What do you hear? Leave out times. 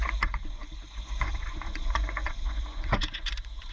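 Lake water rushing and splashing along a Hobie 16 catamaran hull right by the microphone, over a steady low wind rumble.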